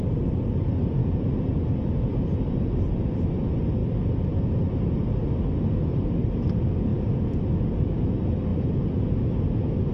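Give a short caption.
Steady drone of an airliner's jet engines and rushing air heard inside the passenger cabin, a deep, even rumble with a faint thin tone above it, as the plane descends on final approach.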